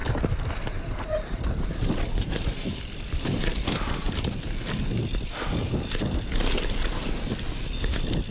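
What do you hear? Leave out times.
Mountain bike riding down a dirt downhill trail: tyres rolling over dirt and roots, and the bike rattling and clattering over bumps, with wind noise on the microphone.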